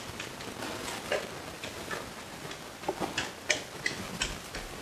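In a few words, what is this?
bird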